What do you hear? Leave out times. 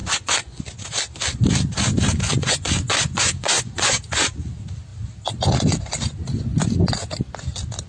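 Gloved hands rubbing and scraping at a rough stone block, clearing grit from a carved hollow. There are many small irregular scratches and clicks.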